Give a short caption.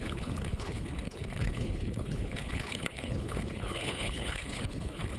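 Mountain bike riding fast over a dusty dirt trail: wind rushing on the bike-mounted camera's microphone, the knobby tyres rolling over dirt and stones, and the bike rattling over bumps.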